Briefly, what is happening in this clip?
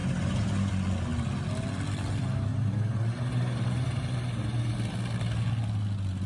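Several demolition-derby minivan engines revving at once, their pitches rising and falling over one another as the vans accelerate and push through deep mud.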